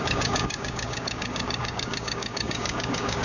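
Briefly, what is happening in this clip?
Small diesel locomotive's engine running steadily under load, a rapid, even clatter heard from its open footplate.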